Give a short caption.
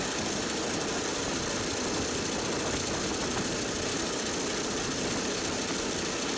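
DL2 motor rail draisine running steadily along the track, its engine noise and the rattle of its wheels on the rails continuous and loud.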